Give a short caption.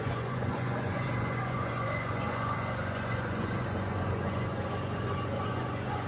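Steady street traffic and engine noise, growing gradually louder.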